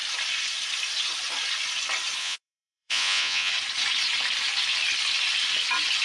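Tomatoes and whole spices sizzling in hot oil in a metal kadai, stirred and mashed with a wooden spatula in the first part. The sound drops out completely for about half a second, then the steady sizzling resumes.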